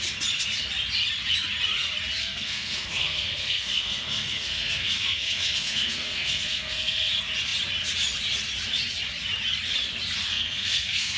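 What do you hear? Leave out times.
Budgerigar chatter: a steady, dense twittering and warbling with no pauses.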